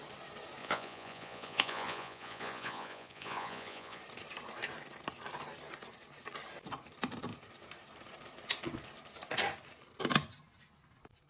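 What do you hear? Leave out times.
Okra soup simmering in a covered pot, a dense crackling and bubbling with a few sharp clinks of the glass lid.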